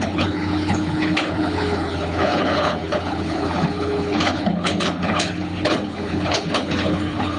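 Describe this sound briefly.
Hitachi hydraulic excavator's diesel engine running steadily under load as the bucket digs into a bank of earth, with repeated knocks and scraping scattered through the drone.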